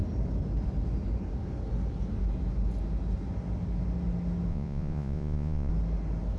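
Airliner cabin noise as the jet rolls along the ground after landing: a steady low rumble of engines and wheels that slowly eases as the plane slows. A steady hum joins about two seconds in and stops about a second and a half before the end.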